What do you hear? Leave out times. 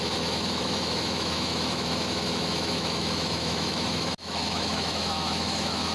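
Single-engine light aircraft's engine and propeller droning steadily, heard from inside the cockpit in flight.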